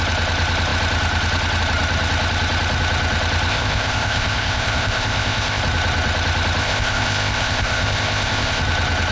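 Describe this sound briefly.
2017 Honda NC750X's parallel-twin engine idling steadily, with a few brief knocks along the way.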